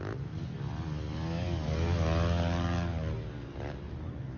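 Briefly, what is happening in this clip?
Pit bike engines racing on a dirt track, revving hard and backing off again and again so the pitch rises and falls, with more than one bike heard at once.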